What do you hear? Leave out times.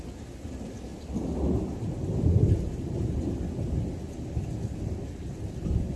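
Thunder from a nearby lightning strike.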